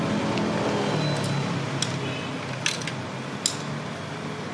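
A few small, sharp plastic clicks as a paper feed roller is worked off its shaft in a Ricoh MP 5001 photocopier feed unit by hand, over a steady low background hum.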